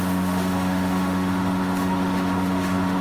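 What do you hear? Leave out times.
Homemade electric lawn mower's 2 HP, 120-volt induction motor and belt-driven blade running with a steady hum.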